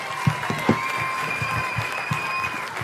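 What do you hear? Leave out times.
Studio audience applauding.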